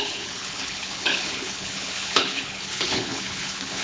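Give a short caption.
Metal spatula scraping and knocking against an aluminium wok in irregular strokes as fried rice is stir-fried, over a steady sizzle.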